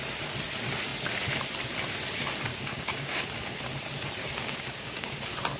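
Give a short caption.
Steak fajitas frying with a faint steady sizzle on a wood stove.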